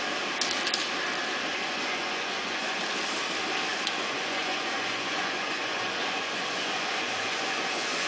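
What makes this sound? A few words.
spray gun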